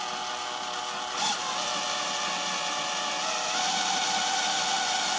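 Makita 18V cordless drill running steadily, its bit boring into the broken-off stub of a grease fitting in a tractor's steel tie-rod ball joint. A brief tap sounds about a second in, and the whir grows a little louder from about three and a half seconds in.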